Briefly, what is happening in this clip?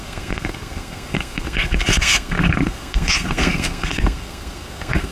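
Irregular scratching and rustling from the microphone of a handheld camera being handled.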